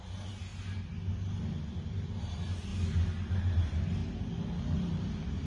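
Steady low machine rumble from building work next door, swelling a little about two and a half to three and a half seconds in.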